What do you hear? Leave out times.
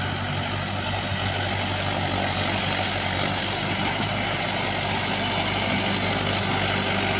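Mahindra tractor's diesel engine running steadily under a loaded trolley.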